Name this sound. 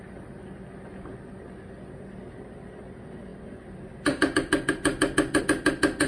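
spoon and pot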